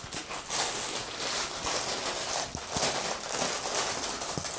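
Soft rustling of a pure silk stole being handled and spread out, with a couple of light knocks about three seconds in.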